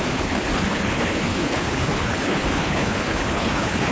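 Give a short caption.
Waterfall rushing steadily, an even noise of falling water without breaks.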